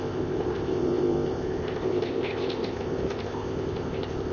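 Balinese bebean kite's guangan, the bowed hummer strung across its frame, droning steadily in the wind.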